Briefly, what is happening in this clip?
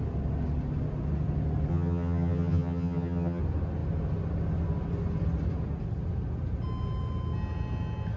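Cabin noise of a moving city bus: the engine and drivetrain's steady low drone, with a fainter whine that slides up and down in pitch as the bus changes speed.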